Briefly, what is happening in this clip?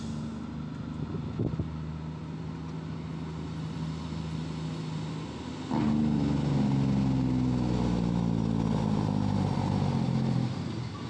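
International 9400i dump truck's Cummins ISM inline-six diesel running as the truck approaches, passes close by and pulls away.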